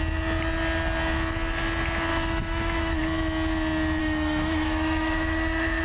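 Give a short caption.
2008 Yamaha R6's 599 cc inline-four engine running hard at speed, its pitch swelling and sagging slowly several times as the throttle is opened and eased through the corners, over a steady low rush.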